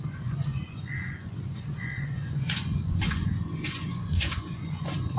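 Rural outdoor ambience: a steady insect drone with a couple of short bird chirps, and footsteps on a dirt-and-gravel road as a person walks up, a few short crunches in the middle of the stretch.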